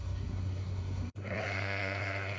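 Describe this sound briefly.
A vehicle engine idling steadily.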